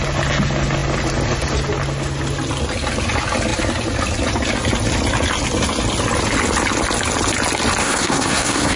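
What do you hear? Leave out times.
Breaded catfish fillets sizzling and bubbling in hot frying oil in a skillet.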